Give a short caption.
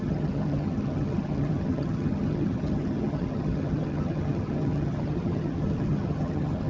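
Steady jet cabin noise of a Boeing 737-800: its CFM56 engines at idle thrust as the jet lines up and waits on the runway before the takeoff spool-up, a low rumble with a faint steady whine, heard from inside the cabin.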